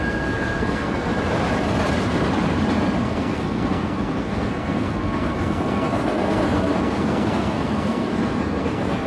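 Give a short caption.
Freight train of autorack cars rolling past close by: a steady rumble of steel wheels on the rails.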